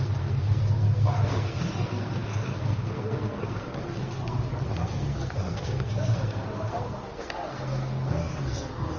Rue de la République, Saint-Denis, France - Outside La Poste, Rue de la République
This recording is one of a series of recording, mapping the changing soundscape around St Denis (Recorded with the on-board microphones of a Tascam DR-40).